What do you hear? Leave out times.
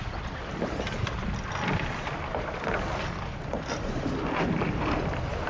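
Wind buffeting the microphone and water rushing along the hull of an Impulse 26 sailboat under sail, with scattered knocks and clicks from the boat.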